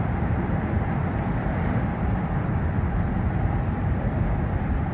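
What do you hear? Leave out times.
Road noise of a van driving on a highway, heard from inside the cab.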